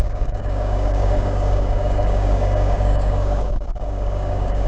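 BMW R1200 GS Adventure's boxer-twin engine running steadily under way, with wind and road noise; the sound dips briefly almost four seconds in.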